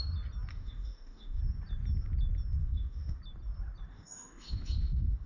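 A small songbird singing, repeating a short high two-note phrase about twice a second, with a longer high falling whistle about four seconds in. A low, uneven rumble runs underneath.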